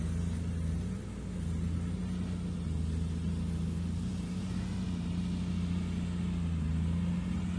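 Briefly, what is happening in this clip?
Heavy-equipment diesel engine running steadily at a constant pitch, a continuous low hum and rumble.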